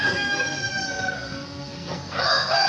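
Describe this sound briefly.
Roosters crowing.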